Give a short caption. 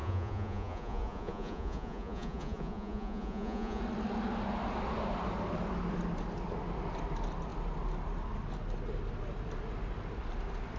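Road traffic.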